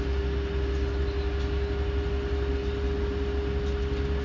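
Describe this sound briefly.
Inside a diesel passenger train pulling away: a steady low rumble, with an engine and transmission tone that rises slowly and evenly in pitch as the train gathers speed.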